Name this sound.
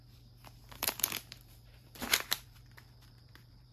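crinkling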